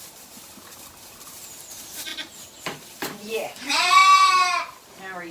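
Zwartbles lambs bleating: a few short calls about two and a half seconds in, then a loud bleat lasting about a second, followed by a shorter, wavering bleat near the end.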